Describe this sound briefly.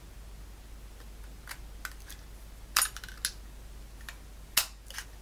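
Teletype ASR33 paper tape punch being worked by hand: a string of irregular, sharp metallic clicks and snaps as the punch lever is pushed through and back and the pins punch a row of holes in the paper tape.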